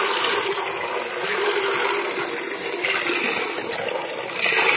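Cow being milked by hand: milk squirting and splashing into a pail in a hissing stream, with louder surges about three seconds in and near the end.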